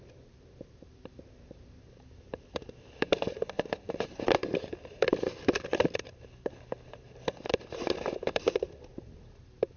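A cat chewing a piece of meat, crunching in two bouts of dense, crackly clicks, the first longer and louder, with scattered single clicks around them.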